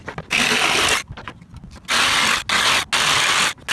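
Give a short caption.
Corded Ryobi jigsaw cutting thin plywood, its blade rattling through the wood. The sound comes in about a dozen short chunks that start and stop abruptly, with sudden silences between them, as the cutting is edited down.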